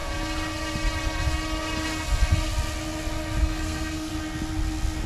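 Steady whine from a YXZNRC F09-S UH-60 RC helicopter's electric motor and rotors in flight, with its pitch wavering slightly as the throttle shifts.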